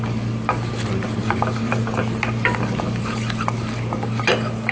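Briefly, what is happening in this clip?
Wooden spatula stirring and scraping a flour roux around a small stainless steel saucepan, with many irregular scrapes and taps against the pan, over a steady low hum. The roux is being stirred without pause as it toasts, to keep it from scorching.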